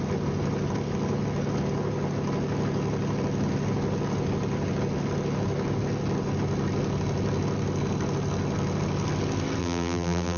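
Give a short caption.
Propeller-driven P-51D Mustang's V-12 engine running steadily near idle.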